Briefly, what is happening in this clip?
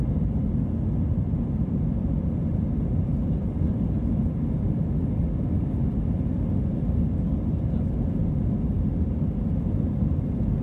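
Steady low rumble of a jet airliner's cabin noise, engines and airflow, heard from inside the cabin during the climb after takeoff.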